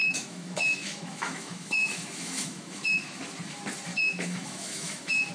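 Red vein removal machine beeping: short, high-pitched beeps about once a second as its needle handpiece works on the skin.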